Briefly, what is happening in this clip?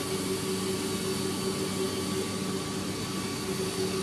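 Carpet extraction machine running steadily, its vacuum drawing through a stainless steel floor wand as it is passed over carpet: a continuous hum with a faint high whine above a rushing suction noise.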